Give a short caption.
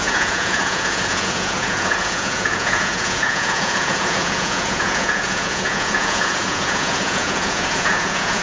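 IFA S4000 truck's four-cylinder diesel engine running steadily soon after a cold start.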